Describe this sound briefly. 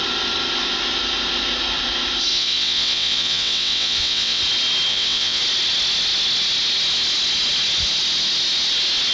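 Water-cooled stone-cutting circular saw running steadily with a constant motor hum and hiss.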